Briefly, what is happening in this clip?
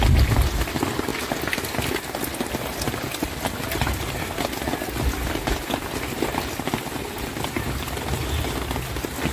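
Soft rustling and crackling of a fleece blanket as a small Pomeranian noses and burrows into it.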